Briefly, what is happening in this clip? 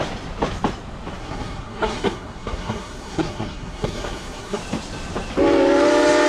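Narrow-gauge passenger coach rolling along the rails with a steady rumble and irregular wheel clicks.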